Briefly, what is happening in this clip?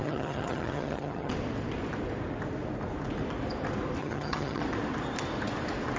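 Table tennis rally: the ball clicks irregularly off the rackets and bounces on the table. The echoing sports hall carries more ball clicks from other tables over a steady background hum.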